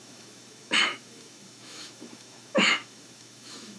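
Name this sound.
breathing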